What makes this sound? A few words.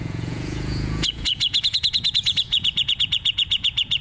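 bulbul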